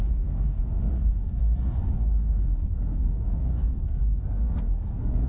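Car driving on an unpaved forest track, heard from inside the cabin: a steady low rumble of tyres and engine, with a few light ticks near the end.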